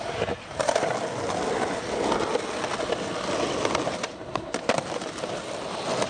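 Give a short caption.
Skateboard wheels rolling over concrete pavement with a continuous rumble, broken again and again by sharp clacks of the board and trucks hitting the ground.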